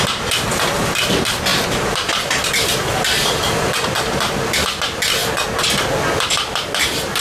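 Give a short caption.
Metal ladle repeatedly scraping and clanking against a steel wok while pad thai noodles are stir-fried.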